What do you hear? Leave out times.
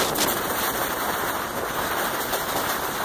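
Passenger train running at speed, heard from a coach window: a steady rush of rail and wheel noise with rapid clatter and wind buffeting the microphone.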